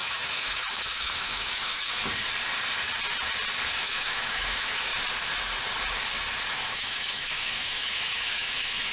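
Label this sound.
frying meat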